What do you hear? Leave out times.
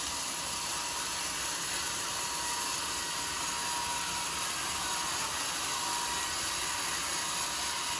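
Sawmill saw cutting a teak log.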